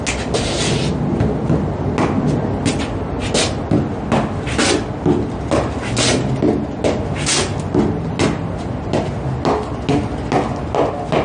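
Sheepskin UGG boots stepping and tapping on a concrete floor: a run of sharp taps about two to three a second, quickening and growing more regular in the second half.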